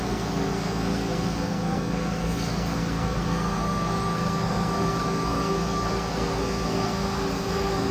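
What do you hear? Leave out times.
Steady hum and whir of running machinery.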